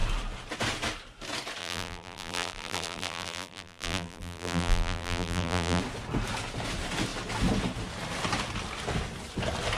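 Crunching and rustling of trash bags and refuse being trampled and shifted while climbing out of a dumpster, with gusts of wind rumbling on the microphone.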